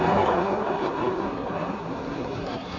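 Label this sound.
drag car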